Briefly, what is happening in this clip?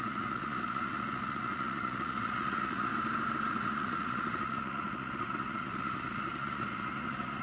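Yamaha snowmobile engine running steadily under a rider.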